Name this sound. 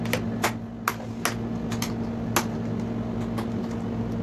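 TV panel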